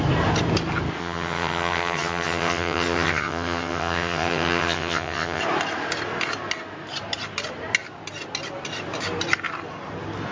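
Wooden pestle knocking in a clay mortar and a metal spoon scraping its sides as green papaya salad (som tum) is pounded and tossed. The knocks are sharp and irregular, coming more often in the second half, over a steady murmur of background voices.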